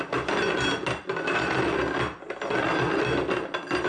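Ceramic bowls being slid and shuffled upside down across a tiled countertop, a busy run of scraping and knocking of glazed stone against tile.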